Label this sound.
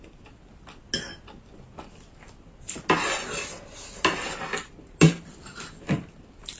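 cutlery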